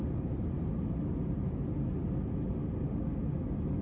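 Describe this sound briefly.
Airbus A321-200 jet engines and airflow heard from inside the passenger cabin as the airliner slows after landing.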